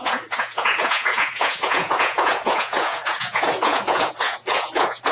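A small group of children clapping, a dense quick patter of hand claps that starts just after the name is read out.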